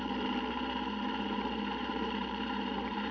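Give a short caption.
Milling machine running with an end mill cutting the inside opening of a metal T6 exhaust flange: a steady motor and spindle whine made of several held tones over a low hum.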